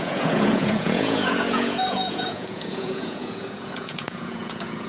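A ratchet tightening a piston ring clamp around a diesel engine's piston, with a few quick clicks at the start and again near the end. A short metallic ring about two seconds in. A vehicle engine passes behind it in the first two seconds.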